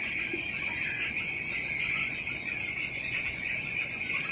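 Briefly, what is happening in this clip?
Rotogravure printing press running.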